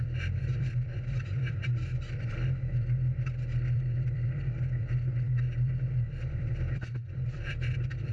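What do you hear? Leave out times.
An off-road vehicle's engine running steadily while driving.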